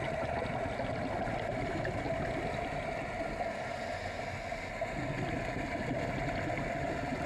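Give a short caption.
Underwater ambience picked up through an action camera's waterproof housing: a steady hum over a continuous watery wash.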